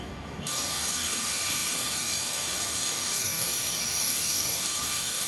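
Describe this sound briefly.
Aircraft assembly-hall machinery noise.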